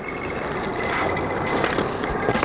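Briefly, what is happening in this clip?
Skateboard wheels rolling on smooth concrete, a steady rough rumble.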